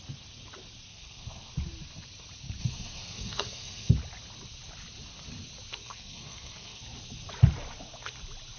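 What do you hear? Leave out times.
Kayak being paddled on calm water: paddle splashes and drips, with a few sharp knocks.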